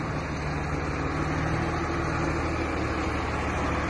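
Dump truck's diesel engine idling with a steady low hum.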